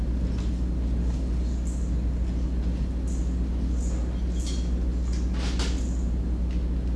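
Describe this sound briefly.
Room tone dominated by a steady low hum, with a few faint scattered rustles and clicks.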